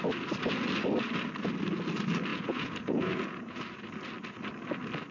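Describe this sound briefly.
Wind buffeting the microphone in irregular gusty thumps. Underneath is the steady rushing roar of an Airbus A320's CFM56 jet engines on the takeoff roll.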